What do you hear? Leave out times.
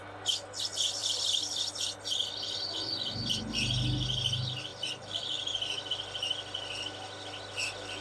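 Metal lathe running while the cutting tool takes a cut along a brass bar.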